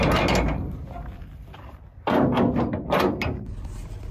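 Metal stock horse trailer's rear door swung shut with a loud clang and rattle, followed about two seconds later by a further clatter of knocks from the door and its latch bar being worked.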